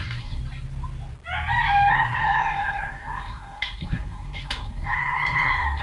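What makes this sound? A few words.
rooster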